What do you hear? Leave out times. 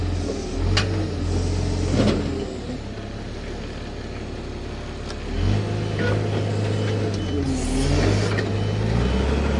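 Forklift engine running as the machine drives and manoeuvres, its pitch rising and falling with the throttle.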